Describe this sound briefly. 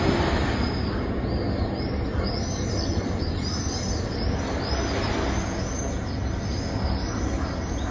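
Small birds chirping in quick, scattered calls over a steady low rumble.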